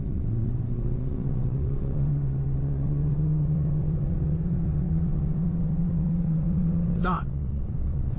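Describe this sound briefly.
Inside a Honda Clarity accelerating hard from a standstill in EV mode.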